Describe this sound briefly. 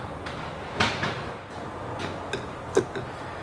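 Scattered knocks and clicks of tools and parts being handled over a steady background hiss.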